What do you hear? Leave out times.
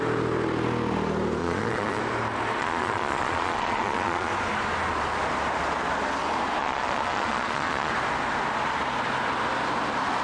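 Jet airliner's engines, a loud steady roar as the aircraft passes close by on landing or takeoff.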